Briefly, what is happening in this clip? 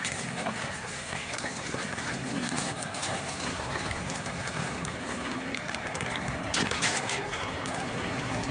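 Footsteps crunching on a gravel path and forest ground, with scattered sharp crunches and clicks over a steady low hum.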